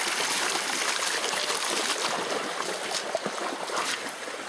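River water running over a shingle bed, a steady rushing noise, with a few short clicks about three seconds in.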